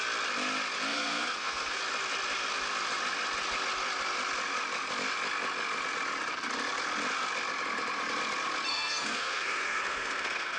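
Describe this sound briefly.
Dirt bike engine running as it is ridden, the pitch rising and falling with the throttle.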